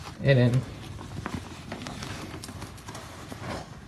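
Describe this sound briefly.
Paper protective wrap on a new iMac being handled and peeled back by hand: light rustling and scattered small clicks.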